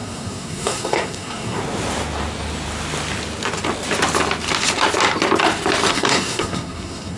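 Paper rustling and crackling as a letter is opened and handled: a few light clicks at first, then a quick run of crinkles in the second half, loudest near the end.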